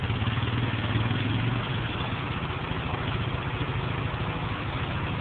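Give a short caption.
An engine idling steadily.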